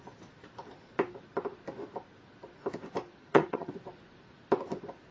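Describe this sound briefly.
Irregular light clicks and taps of a hand tool and small metal parts, as the nuts holding a clock movement together are unscrewed and removed.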